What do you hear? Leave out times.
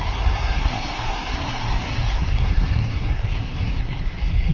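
Heavy snowplow dump truck driving past close by.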